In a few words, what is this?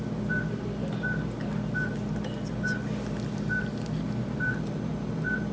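patient monitor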